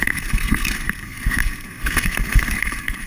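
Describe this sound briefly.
Mountain bike riding fast down a rough dirt trail: tyre noise on dirt with frequent irregular knocks and rattles as the bike hits bumps.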